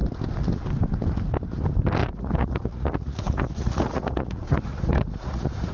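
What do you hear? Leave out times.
Hoofbeats of a racehorse galloping flat out in a steeplechase, heard close from the saddle, with other horses galloping alongside. A strong low wind rumble on the microphone runs under the hoofbeats.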